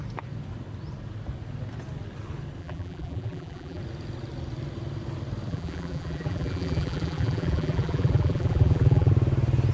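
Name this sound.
vehicle engine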